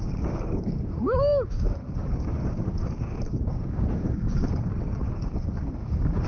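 Wind buffeting the microphone and tyre noise as a Scott Gambler downhill mountain bike runs fast down a dirt trail, with knocks over the bumps. About a second in, the rider gives a short shout that rises and falls in pitch.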